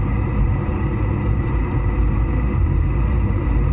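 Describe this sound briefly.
Jet boat running at speed over ocean swells: a loud, steady rumble of engine, wind and water, heaviest in the low end.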